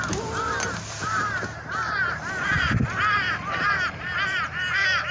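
Crows cawing over and over, several overlapping calls about two or three a second. Two low thumps come through, one near the start and one about halfway.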